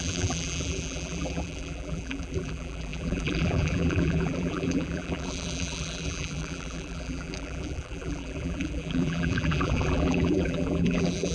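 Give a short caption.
Scuba regulator breathing heard underwater.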